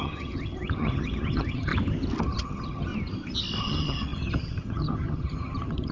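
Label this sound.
bird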